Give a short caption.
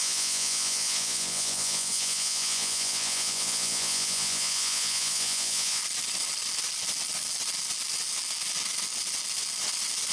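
Electric arc welding a bead on a steel angle joint over ceramic backing.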